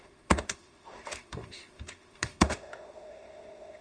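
Computer keyboard being typed on: a handful of irregular keystrokes, two of them louder, about half a second in and again near the middle.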